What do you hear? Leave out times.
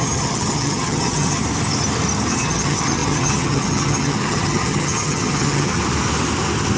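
Sunshine 1100 combine harvester running steadily under load as it cuts and threshes wheat: a loud, continuous machine noise.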